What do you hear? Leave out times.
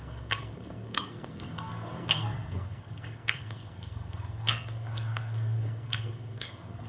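A person chewing fresh strawberries close to the microphone, with frequent sharp, irregular wet clicks and smacks from the mouth, over a low steady hum.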